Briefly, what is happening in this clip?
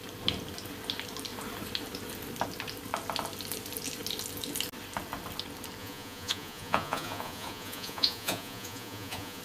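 Breaded chicken-vegetable nuggets shallow-frying in a pan of oil: a faint sizzle with scattered crackles and pops.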